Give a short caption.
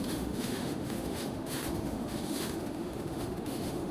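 Footsteps and rustling of leaves.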